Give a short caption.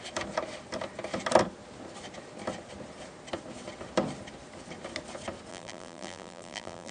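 Small screwdriver turning a screw into a cassette deck's metal motor mount: faint, irregular scraping and ticking of the tool in the screw head.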